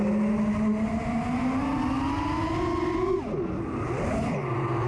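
FPV freestyle quadcopter's BrotherHobby R5 brushless motors and Gemfan Flash props whining. The pitch climbs steadily with throttle, drops sharply about three and a half seconds in, then rises again near the end.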